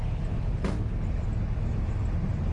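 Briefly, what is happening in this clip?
Cabin noise of an Embraer Tupi single-engine piston airplane on landing: the engine running at low power with airflow noise as the plane slows from about 135 to 90 km/h on touchdown and rollout.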